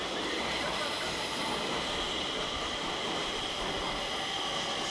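Steady rumble and hiss of a Stockholm metro train running through the station, with a faint high whine over it.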